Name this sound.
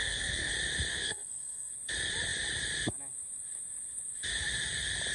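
insects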